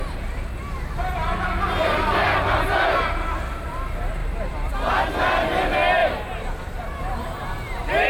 Zhong Xiao West Road, Taipei City - No-nuke Movement
No-nuke Movement occupy Zhong Xiao W. Rd.
Sony PCM D50+ Soundman OKM II
統一元氣館 Zhongzheng District, Taipei City, Taiwan, 27 April 2014, 16:17